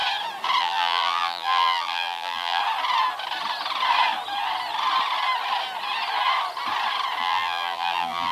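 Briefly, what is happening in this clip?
A large flock of common cranes calling in flight, many overlapping calls at once.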